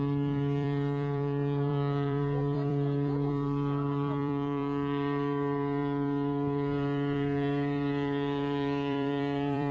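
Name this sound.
ship horn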